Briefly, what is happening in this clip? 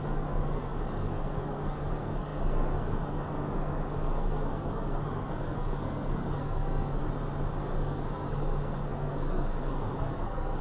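Steady cockpit noise of a Cessna Citation 501 twin-turbofan jet on short final, a rushing airflow and engine noise with a low steady hum underneath.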